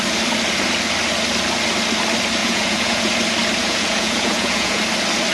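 Creek water falling over a rock face and pouring into and around a wooden micro hydro intake box, a steady rushing splash with a faint low hum underneath.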